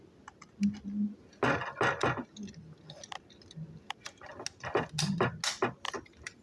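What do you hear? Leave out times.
Hard plastic parts of a toy fuel tanker wagon being handled and fitted together: irregular small clicks and rattles, with a few louder snaps scattered through.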